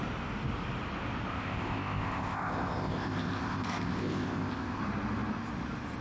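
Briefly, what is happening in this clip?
Road traffic at a city street intersection: cars passing with steady tyre and engine noise.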